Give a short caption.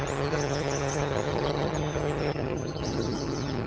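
Truck engine running steadily, with birds chirping over it.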